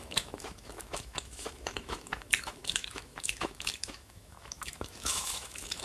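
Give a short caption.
Close-miked eating by hand: chewing and crunching of fried food, with many short sharp crunches throughout.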